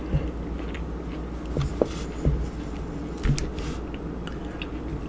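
A person chewing red grapes close to the microphone: a few short, soft wet bites and mouth clicks, one a little louder past halfway through.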